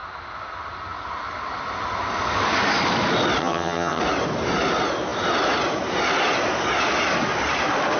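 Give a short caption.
Double-deck regional push-pull train with a class 112 electric locomotive pushing at the rear, approaching and passing at speed.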